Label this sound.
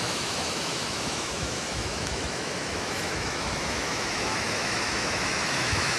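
waterfall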